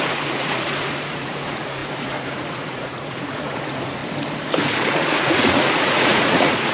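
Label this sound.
waves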